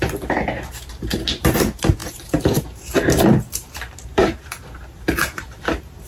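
Hands pressing and smoothing blue painter's tape down along the edges of a wood veneer sheet on a plastic cutting mat: irregular short rubs, crinkles and small taps.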